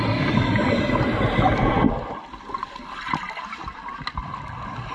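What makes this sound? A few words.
air bubbles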